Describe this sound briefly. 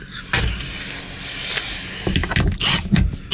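Scattered clicks and knocks from parts and tools being handled.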